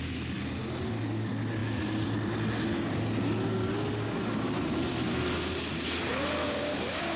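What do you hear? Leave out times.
Turbocharged engine of a mini pulling tractor running hard under load as it hauls the sled down the track.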